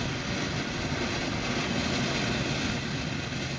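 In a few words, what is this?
firework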